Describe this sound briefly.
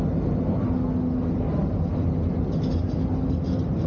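Underground mine tour train running through a rock tunnel: a steady rumble of the cars on the rails under a low motor hum, with scattered clicks and rattles.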